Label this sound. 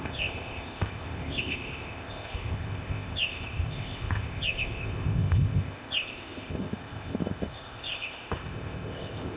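bird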